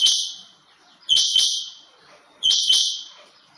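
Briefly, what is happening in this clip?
Rain quail (chinga) calling.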